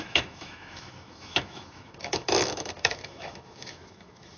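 Light clicks and knocks of exhaust mounting hardware being handled and fitted to a motorcycle silencer, with a short scrape about two and a half seconds in; the sounds stop after about three seconds.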